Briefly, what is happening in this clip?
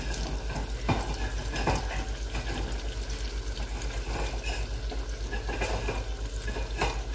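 Plantain turnovers deep-frying in a small saucepan of hot oil: a steady sizzle, with scattered short clinks as a wire spider skimmer turns them in the pan.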